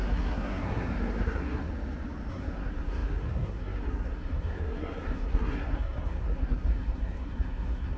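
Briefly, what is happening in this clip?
Steady city traffic rumble.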